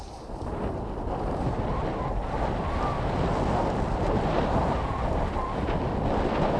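Wind buffeting the microphone of a camera worn by a skier moving downhill: a steady, loud low rumble that grows louder about half a second in.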